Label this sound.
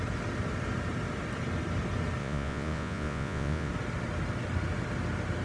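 blower fan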